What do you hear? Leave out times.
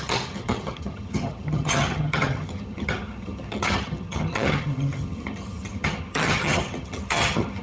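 Stainless-steel top grille panel of a KitchenAid built-in refrigerator being hooked on and pressed into place. Sharp clacks and knocks of the sheet-metal panel.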